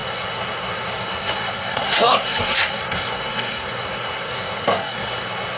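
Steady low background hum with a couple of sharp knocks, and a short "whoop" exclamation a little after two seconds in.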